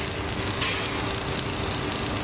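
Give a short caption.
Colines 200 bubble film sheet extrusion line running: a steady, loud machine noise with a constant hum.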